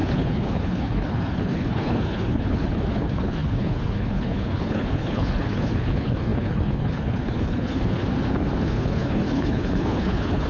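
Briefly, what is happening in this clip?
Snowmobile engine running while riding, its pitch rising and falling a little with the throttle, with wind rumbling on the microphone.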